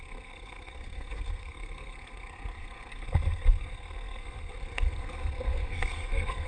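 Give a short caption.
Dirt bike engine heard from a bike-mounted camera, with wind noise on the microphone.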